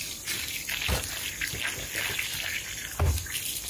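A few short, faint knocks and thuds over a quiet background: a small one about a second in, then two stronger ones near the end.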